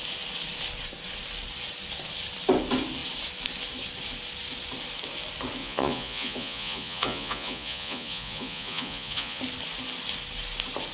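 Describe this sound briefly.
Stir-fry sizzling steadily in a wok as it is stirred, with a utensil now and then knocking and scraping against the pan.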